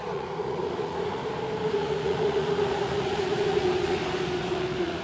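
Tokyo Metro Tozai Line subway train running, its motor whine slowly falling in pitch as the train slows, over a steady rumble from the wheels on the rails.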